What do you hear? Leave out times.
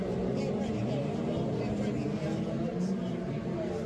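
Several Brisca F2 stock car engines running loudly as the cars race around the oval, their pitch rising and falling as drivers accelerate and lift off.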